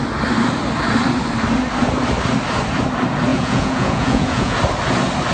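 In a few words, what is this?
truck engine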